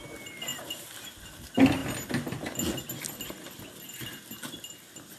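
A goat bleats loudly about one and a half seconds in, with a weaker bleat just after, among scattered small knocks of a goat herd moving about.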